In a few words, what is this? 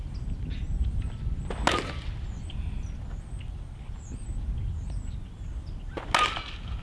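softball bat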